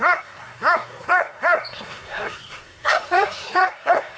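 German shepherd barking at a protection-training helper with a bite pillow, quick sharp barks two to three a second with a short pause midway. A sharp click sounds near the end.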